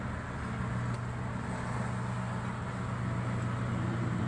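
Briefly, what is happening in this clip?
A motor vehicle's engine running steadily: a constant low hum under an even wash of noise.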